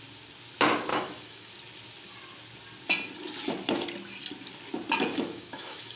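Spoon stirring and scraping through mutton masala in a pressure-cooker pot: one scrape about a second in, then a run of scrapes from about three seconds on. Underneath is a low sizzle of the masala frying in oil.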